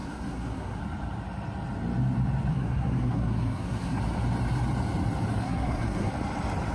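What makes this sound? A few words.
outboard motor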